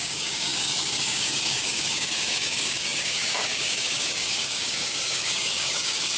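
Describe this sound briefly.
Steady, loud hiss of air escaping from a stopped train locomotive, unbroken throughout.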